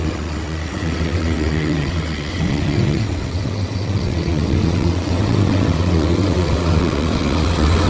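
A truck engine running with a low, steady rumble, its note rising and falling, growing louder toward the end as the truck approaches.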